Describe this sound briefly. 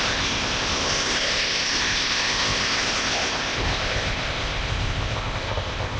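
Heavy rain falling as cars drive on a wet road.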